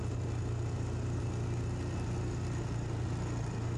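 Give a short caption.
A vehicle's engine running steadily with a low, even hum, as it moves along.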